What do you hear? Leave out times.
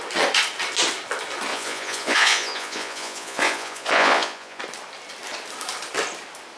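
Irregular knocks, clatter and scraping of a sack truck and ceramic plant pots being handled and shifted across a concrete floor.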